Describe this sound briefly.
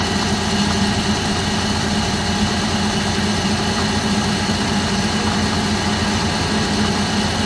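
Bus engine idling steadily.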